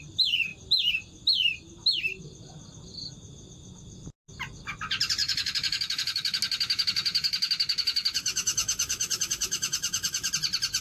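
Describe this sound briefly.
Long-tailed shrike (cendet) singing. It gives a run of about six quick, falling whistled notes.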